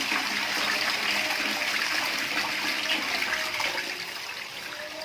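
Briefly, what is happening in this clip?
Toilet flushing.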